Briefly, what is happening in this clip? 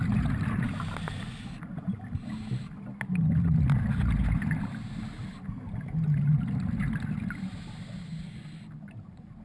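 Scuba divers' exhaled regulator bubbles heard underwater.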